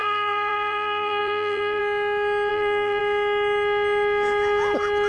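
A car horn held down in one long, steady, single-pitched blast.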